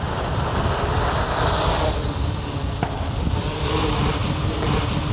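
Quadcopter's four electric motors and propellers spinning, a steady buzzing whine with a thin high tone held throughout.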